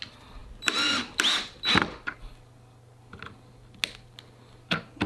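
Irregular clicks and knocks of metal couch-leg hardware being fitted and screwed onto the frame during furniture assembly, a few louder knocks among many light taps.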